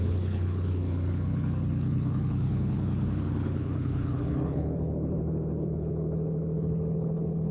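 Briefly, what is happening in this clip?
Hyundai Genesis Turbo race car's engine running at low, fairly steady revs, heard from on board.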